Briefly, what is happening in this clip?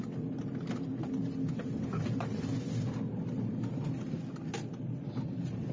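Volkswagen T5 Transporter's turbodiesel engine and road noise heard inside the cab while driving, a steady low hum with a few short knocks and rattles over the road.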